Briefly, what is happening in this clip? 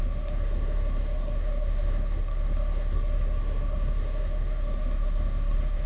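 Steady low rumble of a NefAZ city bus heard from inside the cabin, with a constant whine running over it.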